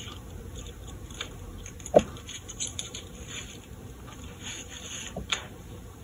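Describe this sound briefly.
Kitchen knife cutting up a raw whole chicken on a plastic cutting board.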